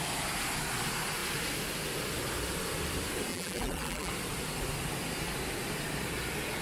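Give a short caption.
Steady city street ambience: road traffic running as a continuous hiss.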